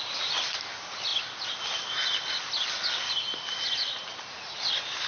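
Small songbirds chirping: many short, quick, falling chirps, with a thin steady whistle held for about two seconds midway, over faint outdoor hiss.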